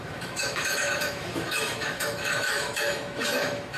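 Metal chain of a grooming-table restraint loop clinking and rattling as it is handled, a string of small irregular clicks.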